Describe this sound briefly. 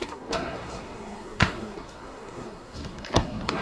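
A knife cutting and scraping old, dry black honeycomb that is nearly all cocoon out of a roof cavity, in irregular sharp scrapes and knocks, over a steady buzzing of honey bees.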